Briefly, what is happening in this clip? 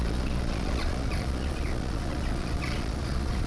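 Small birds chirping in short, irregular calls over a steady low background rumble.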